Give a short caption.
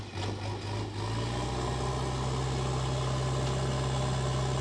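JCB backhoe loader's diesel engine running under load.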